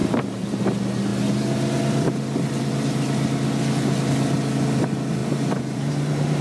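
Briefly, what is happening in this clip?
Fountain 27 Fever powerboat's engine running steadily, with wind on the microphone and a few brief knocks.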